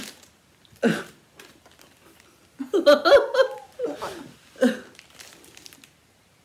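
Two women laughing in short bursts, with the loudest stretch of laughter about three seconds in.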